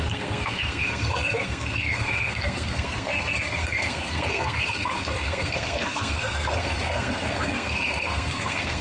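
Mutton pieces frying in oil in a clay handi while a wooden spoon stirs them: a quiet, steady sizzle with small crackles and soft scraping. This is the bhuna stage, once the cooking water has dried off.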